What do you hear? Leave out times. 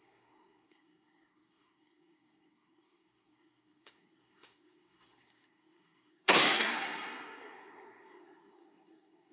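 AR-15-style rifle firing.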